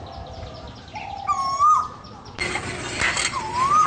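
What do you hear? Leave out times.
Cows mooing: three long moos falling in pitch, the last two close together.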